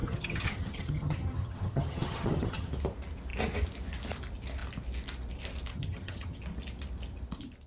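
A small dog chewing a morsel of food hand-fed to it, among scattered soft clicks and taps. The sound fades out near the end.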